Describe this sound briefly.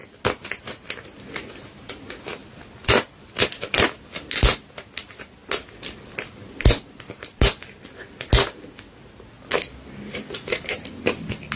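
Fingers tapping and clicking on hard plastic lollipop capsules.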